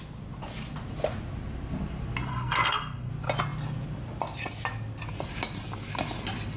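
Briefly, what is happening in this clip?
Stainless steel mixing bowl being handled: irregular sharp clinks and knocks of eggs and utensils against the metal, with stirring and scraping inside the bowl.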